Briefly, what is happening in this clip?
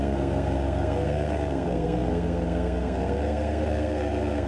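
Paramotor's two-stroke engine and propeller running in flight.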